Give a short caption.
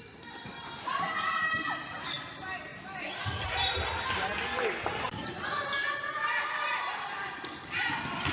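Basketball bouncing on a hardwood gym court, with players' and spectators' voices calling out, all echoing in a large gym.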